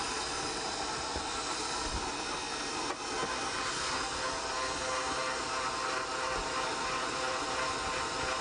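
KitchenAid stand mixer switched on at speed 2, its motor running steadily and loud as the dough hook turns, working flour into a yeast batter.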